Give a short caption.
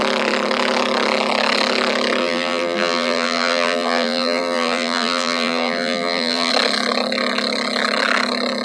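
Motorboat engine running steadily under way, with water rushing past the hull and occasional short knocks.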